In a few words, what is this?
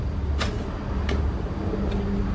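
click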